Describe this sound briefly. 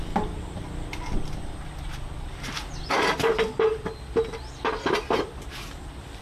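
Clatter of household objects being picked up and handled: a few single knocks.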